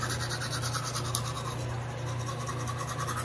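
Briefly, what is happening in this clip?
Toothbrush scrubbing teeth in quick, even back-and-forth strokes, over a steady low hum.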